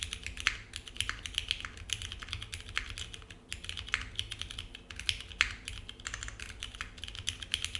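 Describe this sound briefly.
Continuous typing on a 60% mechanical keyboard with a POM plate in an unfoamed o-ring-mounted case, Cherry MX Brown tactile switches with switch films, and GMK keycaps.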